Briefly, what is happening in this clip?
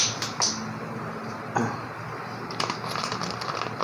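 Scattered crinkles and sharp clicks of a plastic soda bottle being handled and capped, over a steady low background hiss.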